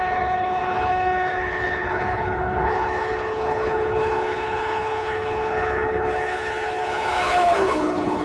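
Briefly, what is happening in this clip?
Caltrain F40PH-2CAT diesel locomotive sounding a long multi-chime air horn as it approaches at speed.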